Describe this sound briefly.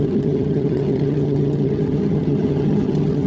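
Airbus A320 cabin noise in flight: a steady rush of engine and airflow heard from a window seat over the wing, with one steady hum-like tone running through it.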